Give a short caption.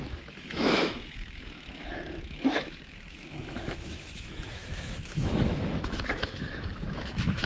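Mountain bike rolling fast down a dirt singletrack: a continuous rough rumble of tyres on dirt and wind on the microphone, with several sharp knocks as the bike jolts over bumps.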